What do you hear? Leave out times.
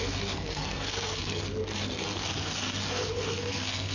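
Plastic bag crinkling and rustling as a soft food is squeezed out of it into a blender jug.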